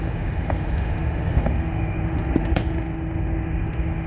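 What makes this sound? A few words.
hum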